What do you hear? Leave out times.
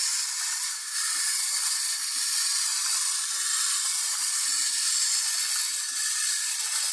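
Clockwork wind-up mechanism of a tin Boba Fett toy running.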